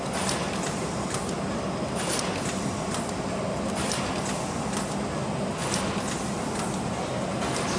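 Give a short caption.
HM-ZD350D automatic rigid box making machine running.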